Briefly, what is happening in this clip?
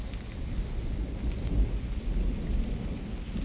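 Rolling thunder over steady rain hiss.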